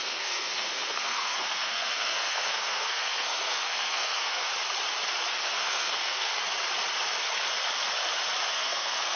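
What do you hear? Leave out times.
Steady rushing of running water, growing steadily louder as it is approached.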